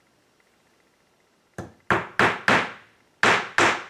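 Hammer driving a nail into the wooden box of a birdhouse kit: about eight quick blows, starting nearly two seconds in, in two runs of four with a short pause between.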